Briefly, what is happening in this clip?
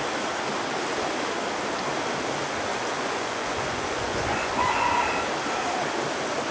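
Steady rushing noise of flowing water.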